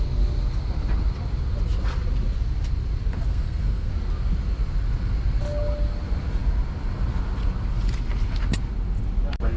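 Steady low rumble inside a parked Boeing 787 Dreamliner's cabin, with faint passenger voices. A brief steady tone sounds twice: at the very start and again about five and a half seconds in.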